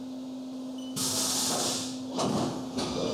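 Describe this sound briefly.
Haas UMC 750 SS five-axis CNC mill between cutting operations.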